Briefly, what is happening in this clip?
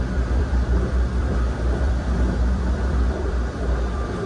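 SEPTA ABB N5 light-rail car running along the track with a steady heavy rumble.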